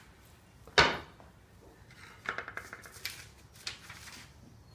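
A sledgehammer strikes a paddle punch on a concrete floor once, sharply, about a second in, followed by lighter clinks and taps as the punch is handled.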